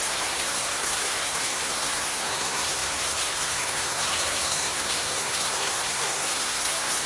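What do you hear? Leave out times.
Steady rain falling: a dense, even hiss of many fine drops pattering.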